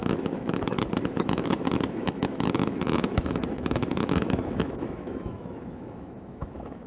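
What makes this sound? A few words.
fireworks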